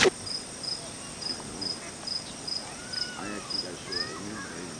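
Crickets chirping at dusk: a high chirp repeating about twice a second over a constant, higher insect trill, with a few faint calls in the middle.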